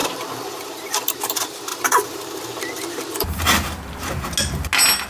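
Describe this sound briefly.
Steel parts of a small-wheel belt-grinder attachment handled and fitted together on a workbench.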